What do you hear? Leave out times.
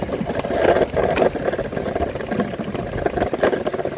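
Surfskate wheels rolling over pavement: a steady rolling noise that swells and eases as the board carves.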